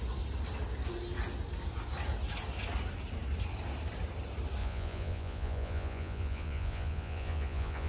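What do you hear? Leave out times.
Freight train's boxcars rolling past: a steady low rumble of wheels on rail with scattered clicks and rattles from the cars.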